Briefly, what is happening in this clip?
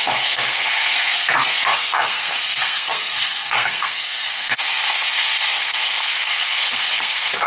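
Chopped onion and chanterelle mushrooms sizzling in a hot non-stick frying pan, with a steady hiss, while a wooden spatula stirs them in short irregular scraping strokes against the pan.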